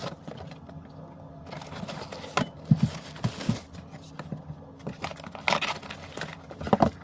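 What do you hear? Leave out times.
Cardboard packaging and plastic bags rustling and crinkling as items are unpacked, with scattered sharp clicks and knocks.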